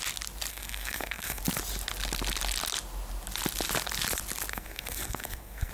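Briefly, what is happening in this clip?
A small clear zip-lock plastic bag stuffed with white scraps crinkling and crunching as it is squeezed and rubbed between the fingers. There are a couple of brief pauses.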